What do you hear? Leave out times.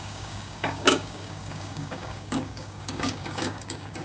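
Black slotted spatula stirring wet grated carrots in a kadai, knocking and scraping against the pan in irregular light clicks, over a faint sizzle.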